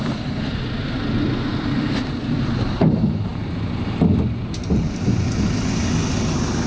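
Case Farmall 115U tractor running close by, with a few knocks of a steel cattle ring feeder being handled; the loudest knocks come about two and a half and four seconds in.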